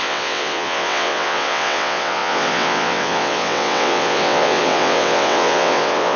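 Sea surf breaking on a gravel beach: a steady rush of waves and foam that swells a little past the middle.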